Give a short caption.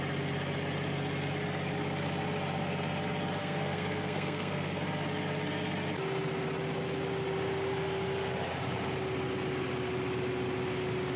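Tractor engine pulling a grain cart, heard from inside the cab.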